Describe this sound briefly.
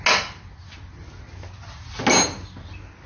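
Handling noises from hands working around a car's engine bay and belt.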